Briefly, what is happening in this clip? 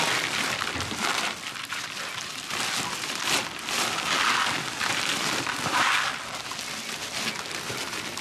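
Dry sprouted rice grains rustling and crackling as they are scooped and poured out of a woven sack into a plastic basin.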